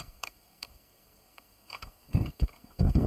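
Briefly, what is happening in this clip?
Plastic case and circuit board of a MikroTik hEX lite (RB750r2) router being handled: scattered light clicks and knocks of plastic.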